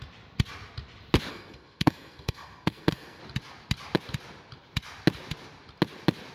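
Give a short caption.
Aerial fireworks going off in quick succession.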